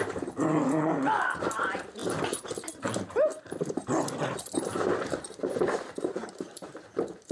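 Small dog vocalizing in rough play, with yips and short whines coming almost without a break, mixed with a woman's voice.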